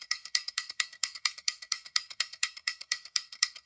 Sound effects > Objects / House appliances
Novelty Talking Teeth. Sometimes known as "Laughing Teeth". The ubiquitous wind-up chattering novelty toy. This is the sound of the teeth being wound up, and then set free to do their thing.